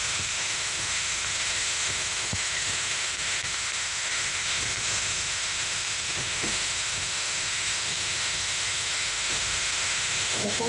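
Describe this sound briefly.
Minced beef sizzling in oil in a nonstick frying pan: a steady, even hiss, with a spatula stirring and breaking up the meat.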